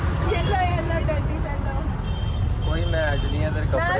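Steady low rumble of an auto-rickshaw running through traffic, heard from inside its open passenger cabin, with wordless voices coming and going over it.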